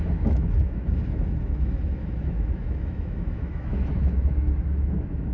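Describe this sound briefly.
Car driving, a steady low rumble of road and engine noise.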